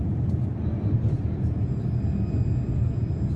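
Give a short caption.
Interior running noise of a 71-911EM 'Lvyonok' low-floor tram in motion: a steady, deep rumble from the running gear.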